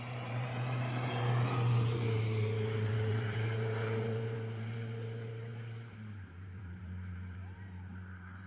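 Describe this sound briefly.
Rally car engines revving hard up a hill road, the pitch stepping and gliding up and down through gear changes.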